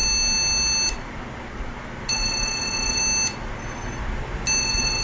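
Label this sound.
motherboard beeper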